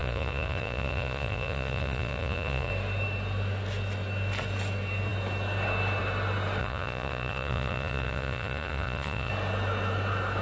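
Handheld hot air rework gun running steadily, blowing with a low hum and a faint high whine, as it heats the tablet's front glass to soften the screen adhesive. A few faint ticks come partway through.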